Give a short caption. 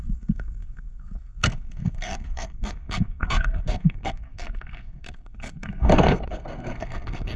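Underwater noise picked up by a diver's camera: a low water rumble with scrapes and sharp clicks.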